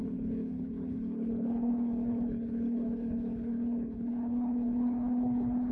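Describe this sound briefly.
Side-by-side UTV engine running steadily while driving a dirt trail, heard from on board.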